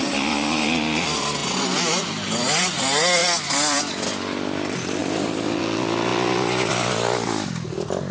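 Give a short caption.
Motocross bike engine revving hard, its pitch climbing and dropping again and again as the bike accelerates and backs off around the track.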